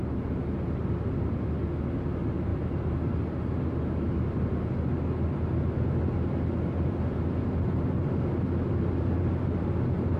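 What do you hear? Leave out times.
Steady low rumble of a car travelling at motorway speed.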